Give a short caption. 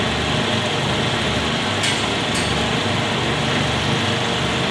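Screw-press dewatering machine running steadily as it squeezes cattle-manure slurry and pushes out damp solids: a steady mechanical drone with a low pulsing hum.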